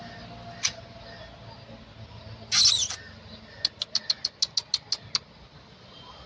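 A small animal's high calls: a single sharp click, a short rasp, then a rapid run of about ten sharp chirps, roughly six a second.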